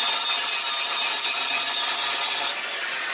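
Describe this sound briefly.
Angle grinder cutting through the steel bolts that hold a snowblower's engine to its frame: a loud, steady, high-pitched grinding hiss.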